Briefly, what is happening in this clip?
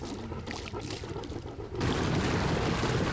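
Motor of a river cabin boat running steadily under way, with wind on the microphone and water noise.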